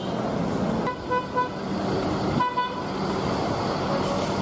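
Street traffic of queued buses with engines running, and several short vehicle horn toots: about a second in, near three seconds and near the end.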